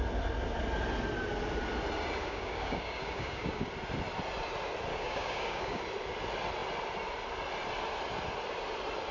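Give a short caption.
TEP70 diesel locomotive passing at speed, its engine rumbling heavily.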